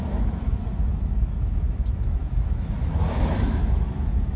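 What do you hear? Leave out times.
Steady low road and engine rumble of a car driving slowly in traffic, with several other vehicles swishing past one after another.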